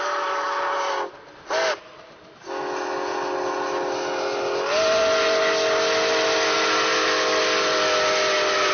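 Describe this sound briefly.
Diesel freight locomotive's air horn sounding a chord in long blasts.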